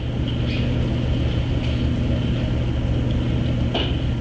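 Steady low room hum with two short clicks, one at the start and one about four seconds in.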